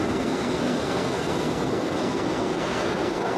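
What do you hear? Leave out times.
New York City Subway R62A train pulling into an underground station. Its wheels rumble and clatter steadily over the rails.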